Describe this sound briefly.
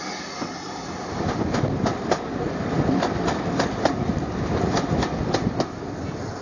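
Heritage railway carriage running along the track, heard from inside the coach: a steady rumble with wheels clicking over the rail joints.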